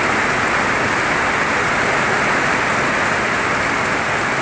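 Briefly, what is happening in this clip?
Heavy rain pouring down steadily, a dense hiss of drops on the ground and puddles, slowly easing over the span.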